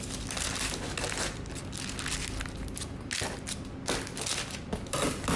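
Parchment paper crinkling and rustling as a bench scraper is pressed against a butter log wrapped in it and the paper is worked by hand. A few sharper crackles come in the second half, the loudest near the end.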